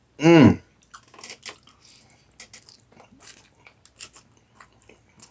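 A man eating with his mouth full: a short, loud voiced "mm" falling in pitch about half a second in, then scattered faint wet smacks and clicks of chewing and slurping pasta.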